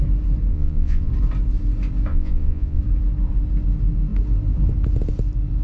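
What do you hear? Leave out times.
Cabin sound of a Class 800 Hitachi AT300 train rolling into a station: a steady low rumble with a constant hum, and a few sharp clicks along the way.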